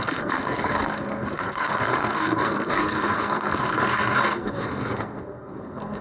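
Clear plastic film being peeled off a cardboard rocket body tube and crumpled, a dense crinkling crackle that stops about four and a half seconds in, followed by a few soft handling sounds.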